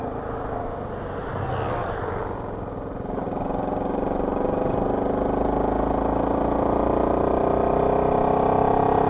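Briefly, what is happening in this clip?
Honda C70 motorcycle's small single-cylinder four-stroke engine running under way through its exhaust.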